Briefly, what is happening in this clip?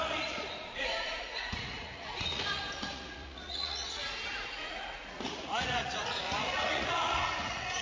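Basketball being dribbled on a sports-hall floor, thumping again and again, with players' and spectators' voices calling out in the hall.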